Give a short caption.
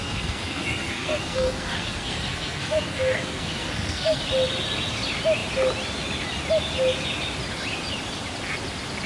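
A bird calling in two-note phrases.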